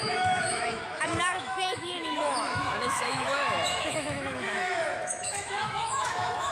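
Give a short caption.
Indoor basketball game sounds in a large gym: the ball bouncing on the hardwood court amid players' and spectators' voices calling out, with short squeaks of sneakers.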